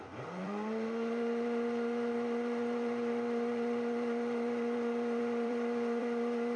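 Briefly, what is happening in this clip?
National electric blender running, blending chopped onion, ginger and green chillies with water into a paste.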